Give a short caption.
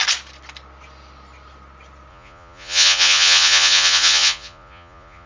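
Brass cartridge case rubbed back and forth on coarse 80-grit sandpaper in quick strokes, taking off the burr on its front left by drilling. There are two spells of rubbing.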